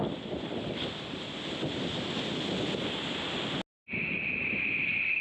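Surf washing and splashing around a camera held at water level, with wind buffeting the microphone. After a short dropout about three and a half seconds in, a steady high-pitched tone sits over the water noise: water has got into the camera's microphone.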